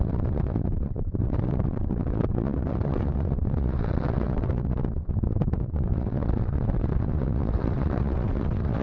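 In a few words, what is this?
wind noise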